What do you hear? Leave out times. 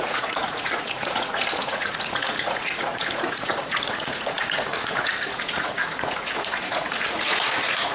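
Yellow Labrador Retriever puppies, about five weeks old, eating moist puppy food together from one bowl: a dense, continuous crackle of wet smacking, lapping and chewing.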